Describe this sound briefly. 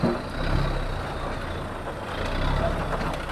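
Off-road vehicle engine running steadily.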